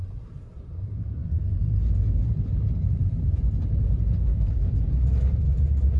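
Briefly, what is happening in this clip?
Twin Yamaha 250 hp V6 outboards running as a low, steady rumble, pushing the boat sideways under joystick control.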